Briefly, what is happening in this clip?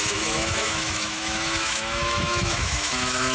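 Homemade trimmer's 775 DC motor spinning its cutting disc through leafy ground cover: a steady motor whine whose pitch shifts several times, over a constant hiss.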